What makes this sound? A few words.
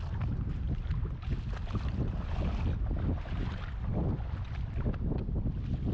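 wind, creek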